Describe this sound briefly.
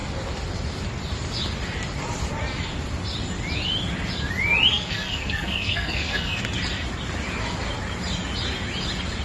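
Woodland birds chirping again and again.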